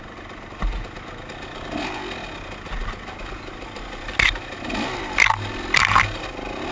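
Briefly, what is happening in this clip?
Yamaha WR200 two-stroke enduro engine running along under throttle, its pitch rising and falling.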